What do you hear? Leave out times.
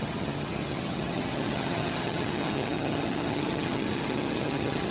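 Steady loud drone of running diesel machinery in a ship's engine room, with a thin high whine held throughout.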